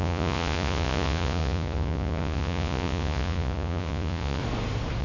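Steady low drone of the Pershing GTX 116 motor yacht's engines under the rush of water along the hull and wind on the microphone, the yacht running at speed through a full turn.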